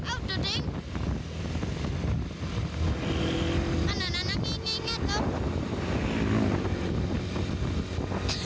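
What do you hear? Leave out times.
A vehicle driving fast behind a coach, with a constant rush of engine, tyre and wind noise buffeting the microphone.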